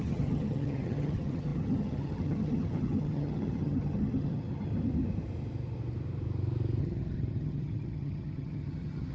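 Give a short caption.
Passenger train hauled by an SRT Alsthom diesel locomotive running past.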